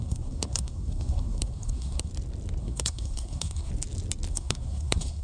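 Wood fire crackling: irregular sharp pops and snaps of burning sticks, several a second, over a steady low rumble.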